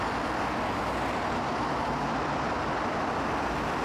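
A loud, steady rushing noise with a low rumble underneath, unchanging throughout.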